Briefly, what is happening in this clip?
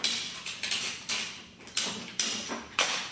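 Cordless drill boring a hole into a scooter's add-on battery casing.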